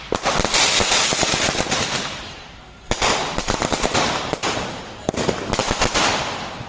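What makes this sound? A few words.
fireworks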